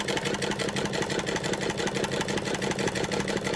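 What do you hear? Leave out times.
1887 Davis High Arm Vertical Feed treadle sewing machine running and stitching fabric, its mechanism clattering in a rapid, even rhythm.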